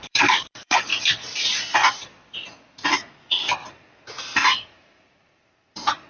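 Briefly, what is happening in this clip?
Computer mouse clicking irregularly: about a dozen short, sharp clicks, some in quick runs.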